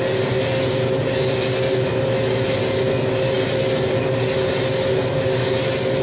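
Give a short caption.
Small drum coffee roaster running steadily.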